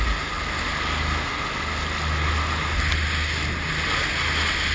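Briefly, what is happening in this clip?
A 40 hp outboard motor driving a small aluminium boat through rough surf: a steady low engine drone under the hiss of spray and rushing water, with wind on the microphone.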